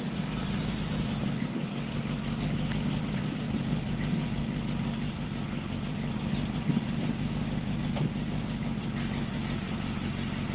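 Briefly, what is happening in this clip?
A 1996 Chevrolet Kodiak C5500 truck's 6.0-litre V8 gas engine running steadily.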